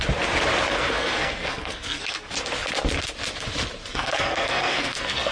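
A cardboard box being opened and bubble-wrapped metal dip bars pulled out: continuous rustling and crinkling of plastic wrap and cardboard, with many small clicks and cracks.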